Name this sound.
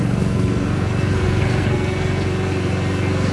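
lawn mower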